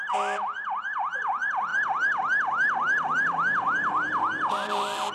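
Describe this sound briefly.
Fire engine sirens.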